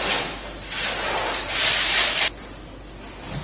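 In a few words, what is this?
nestling birds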